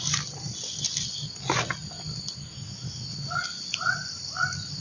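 Steady, high-pitched chorus of insects, with a few sharp clicks in the first two seconds and three short pitched calls about half a second apart near the end.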